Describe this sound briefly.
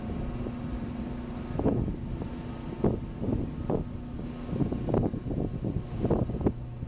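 Engines of a high-speed catamaran ferry droning steadily as it manoeuvres in to its berth.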